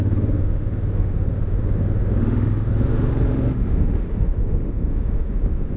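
2019 Honda Africa Twin DCT's parallel-twin engine pulling steadily in fifth gear, running a bit lumpy, which is to be expected for a twin. About four seconds in, the engine note drops back under the rumble of the ride.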